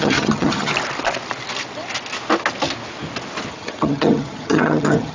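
Oars knocking and clunking in their oarlocks on an aluminium drift boat as the guide rows: irregular knocks, loudest about four to five seconds in.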